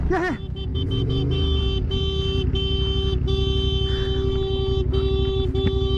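A vehicle horn sounding in long, steady blasts broken by short gaps, then a few shorter toots near the end, over the low running of a Yamaha Ténéré 700's parallel-twin engine.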